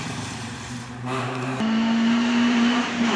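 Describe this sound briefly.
Peugeot rally cars' four-cylinder engines revving hard on a stage, the pitch climbing and dropping with gear changes and lifts as the cars pass, in three separate passes split by cuts.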